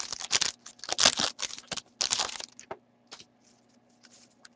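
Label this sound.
card pack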